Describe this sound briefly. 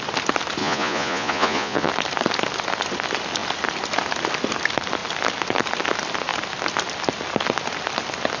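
Steady rain falling, an even hiss broken by frequent sharp, irregular taps of single drops striking close by.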